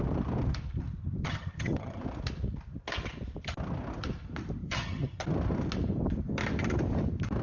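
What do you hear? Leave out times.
Skateboard deck and wheels hitting concrete in a series of sharp clacks, as on a missed heelflip where the board flips away and clatters off, over a steady low rumble.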